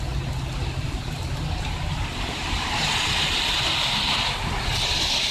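Steady rain with a low rumble of wind on the microphone. The tyre hiss of cars driving through water on the wet street swells about two and a half seconds in and again near the end.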